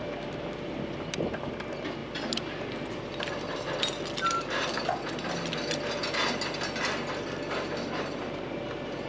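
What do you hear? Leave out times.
Steel lifting chain and hook clinking and knocking against timber roof trusses as they are handled, with wood knocks in between, over a steady machine drone.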